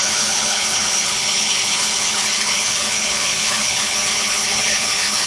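Die grinder spinning a sanding roll inside the exhaust port of an aluminum LS cylinder head, polishing the port wall. A steady high whine whose pitch wavers as the roll bears on the metal.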